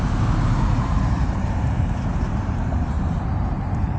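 Steady background rumble and hiss with no distinct events, a pause in the speech.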